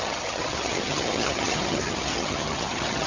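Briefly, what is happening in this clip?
Whitewater of a river rapid rushing steadily, with wind rumbling on the microphone.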